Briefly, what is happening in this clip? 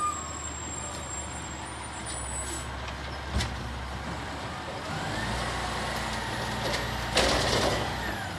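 Automated side-loader garbage truck approaching and pulling up. Its diesel engine grows steadily louder as it nears, with short air-brake hisses.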